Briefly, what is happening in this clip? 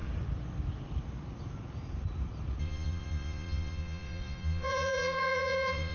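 SRT QSY-class diesel-electric locomotive 5205 approaching with a low rumble.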